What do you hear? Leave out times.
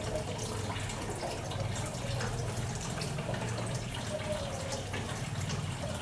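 Coconut-milk batter cooking in a covered aluminium cake mould: a soft, steady sizzling and bubbling, with a low hum that comes and goes.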